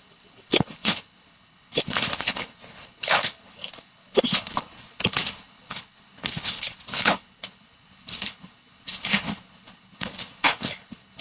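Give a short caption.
Kittens scrambling on a carpeted cat tree and batting at a feather wand toy: irregular bursts of claw scratching, paw thumps and feather rustling.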